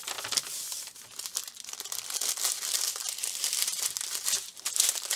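Plastic crinkling and rustling as strips of small plastic bags of diamond-painting drills are picked up and handled: a dense, crackly rustle throughout.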